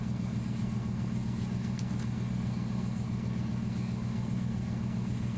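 BMW E39 540i's 4.4-litre V8 idling steadily, heard from inside the cabin, with a single faint click about two seconds in.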